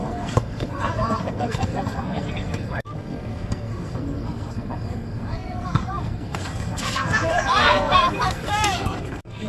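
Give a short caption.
Volleyball rally.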